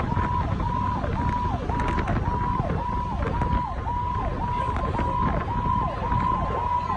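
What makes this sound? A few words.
siren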